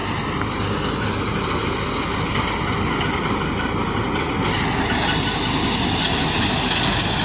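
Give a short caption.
Straw reaper (bhusa machine) and its engine running steadily.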